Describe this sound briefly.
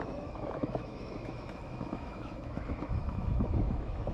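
Skateboard wheels rolling on concrete with scattered clacks and knocks of the board.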